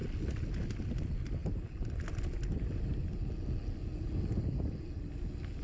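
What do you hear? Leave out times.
Mountain bike riding over a rough dirt singletrack, with the wind buffeting the microphone.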